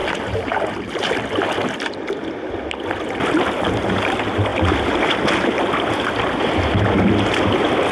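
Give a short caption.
Sea kayak paddling: paddle blades splashing and water sloshing around the hull, a dense hiss with scattered small splashes.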